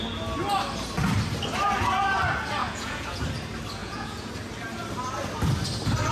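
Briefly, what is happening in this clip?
Volleyballs being hit and bouncing on an indoor court, with sharp smacks scattered through the rally and indistinct shouting voices echoing in a large gym hall.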